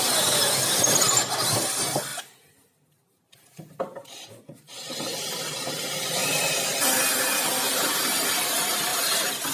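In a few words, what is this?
power drill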